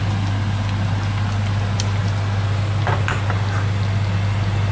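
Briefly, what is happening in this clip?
Potato wedges in tomato sauce sizzling and bubbling in a frying pan while a wooden spoon stirs them.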